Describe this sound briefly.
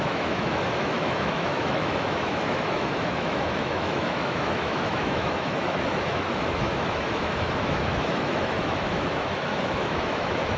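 Fast river rapids rushing steadily: an even, unbroken wash of whitewater over rocks.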